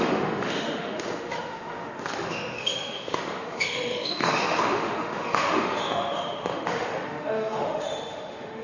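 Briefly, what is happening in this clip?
Badminton doubles rally: rackets striking the shuttlecock in repeated sharp cracks, with short high squeaks of court shoes on the mat and background voices in a large echoing hall.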